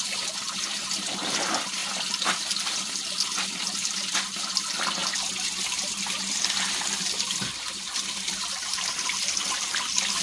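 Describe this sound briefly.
Clothes being hand-washed in a plastic basin.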